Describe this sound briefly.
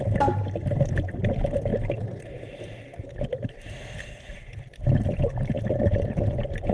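Scuba diver breathing through a regulator underwater: long bubbling exhales alternate with short hissing inhales, about five breaths.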